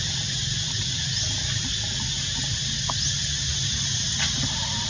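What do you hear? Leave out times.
Steady outdoor ambience in the trees: an even, high insect drone with a low rumble beneath it, and a few faint short chirps here and there.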